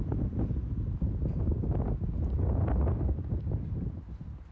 Soundscapes > Urban
A windy street in the city
City, Wind